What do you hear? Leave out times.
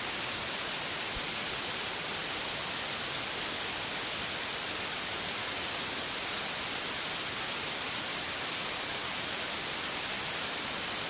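Steady, unchanging hiss of static noise, strongest in the high end, with no distinct events in it.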